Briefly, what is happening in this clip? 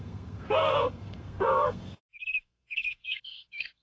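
Birds calling in three spliced clips. First comes a busy chorus of small high chirps.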